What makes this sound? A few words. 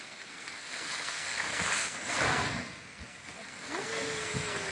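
landslide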